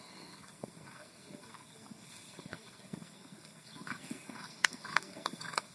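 Hoofbeats of a horse cantering over a sand arena, faint at first and louder over the last two seconds as it comes closer.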